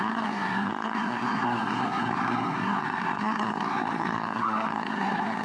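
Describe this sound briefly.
Ford F-series pickup doing a long burnout.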